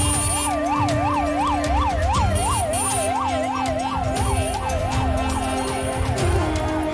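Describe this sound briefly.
A fast yelping siren.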